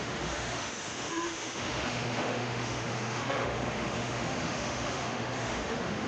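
Electric 1/8-scale RC truggies racing on a dirt track: a steady rush of noise, with high motor whines rising and falling as the trucks speed up and brake.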